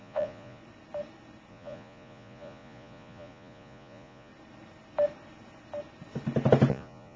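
Outgoing call tone from a voice-call app while the call is placed: short, mid-pitched beeps about every three-quarters of a second, some louder than others. Near the end comes a brief, louder, pulsing hum.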